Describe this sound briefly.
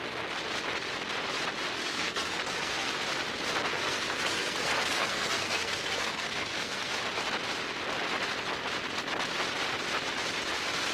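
ATV (quad bike) running along a gravel dirt track.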